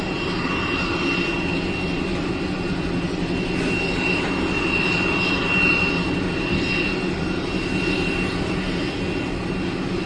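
Steady jet aircraft engine noise: a low rumble under a thin high whine that swells and fades several times.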